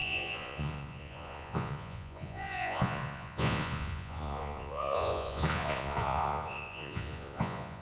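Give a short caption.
Indoor volleyball rallies echoing in a gymnasium: repeated sharp smacks of the ball off players' hands and forearms, with players' shouts and calls between the hits.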